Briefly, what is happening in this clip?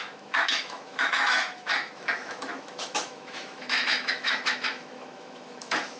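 Steel roller chain clinking and rattling as it is handled and fitted onto a steel lifting mast, with scattered metal clanks.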